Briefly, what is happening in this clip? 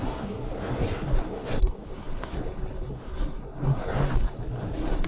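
Wind buffeting a helmet-mounted microphone.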